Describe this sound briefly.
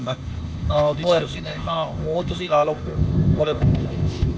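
Car cabin noise: a steady low rumble from the engine and road, heard from inside the car, with voices talking over it.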